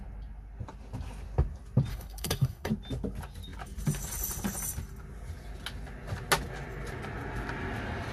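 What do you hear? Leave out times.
A parked vehicle's engine idling with a steady low rumble, heard from inside the cab, while traffic swishes past on the road alongside.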